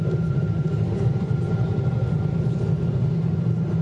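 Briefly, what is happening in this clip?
Steady cabin noise of a Boeing 777-200ER climbing after takeoff: a loud, even low rumble from its GE90 engines and the airflow. A thin steady high tone runs over it.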